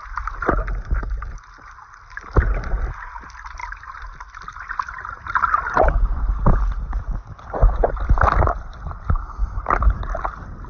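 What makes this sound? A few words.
water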